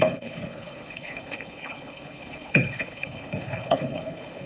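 Eating sounds: a fork clicking and scraping on a glass plate and chewing, with a few sharp clicks, the loudest about two and a half seconds in.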